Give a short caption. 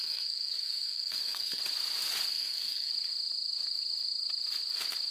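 Insects in forest keeping up a steady, high-pitched drone. Over it come scattered sharp crackles and snaps of dry leaves and twigs underfoot.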